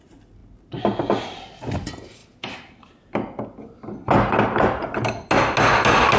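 Hammer tapping a steel bar to drive the corroded pad retaining pin out of a Brembo 18Z six-piston brake caliper. A few scrapes and clinks come first, then from about four seconds in quick, repeated metal-on-metal strikes, about three a second, getting louder as the stuck pin is knocked through.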